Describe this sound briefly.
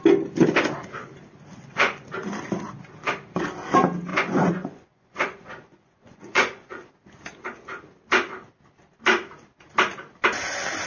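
Metal kettle and enamel pot clanking as they are handled on a stove top.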